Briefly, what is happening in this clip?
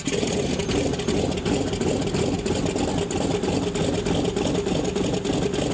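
A Mitsubishi A6M Zero fighter's radial engine running at low taxiing power, its propeller turning, with a steady, throbbing rumble.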